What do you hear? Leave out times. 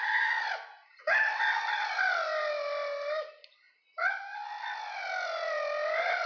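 A dog howling in four long calls, each wavering up and down in pitch, with short breaks between them.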